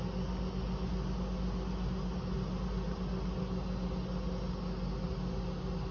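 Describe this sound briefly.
Cabin noise inside a Boeing 717-200 taxiing: a steady, loud low rumble from its rear-mounted Rolls-Royce BR715 engines at taxi power and the rolling airframe, with a steady droning hum that pulses rapidly.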